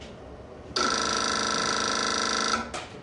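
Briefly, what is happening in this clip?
Electric buzzer sounded over and over.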